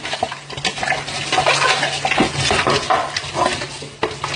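Irregular light clicking and clattering, a quick uneven run of small knocks, over a steady low hum.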